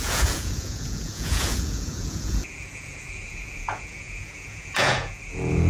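A single sharp knock about five seconds in, standing out over a quiet background with two soft rushes of noise in the first couple of seconds.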